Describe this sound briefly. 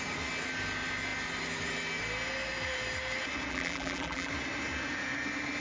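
Band saw running steadily, its blade cutting through a rubber bunny boot.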